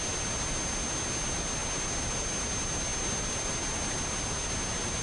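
Steady hiss of the recording's background noise with a constant thin high-pitched whine running through it; no distinct events.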